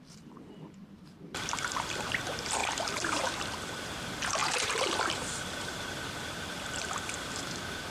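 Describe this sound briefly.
A person wading in shallow pond water.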